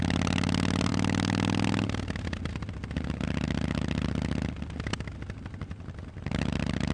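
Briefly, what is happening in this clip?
Harley-Davidson Forty-Eight's V-twin engine through Vance & Hines exhausts, running steadily.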